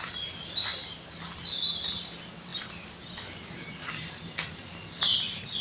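Wild songbirds singing: scattered short high chirps and brief warbled phrases from several birds, with a few brief clicks among them.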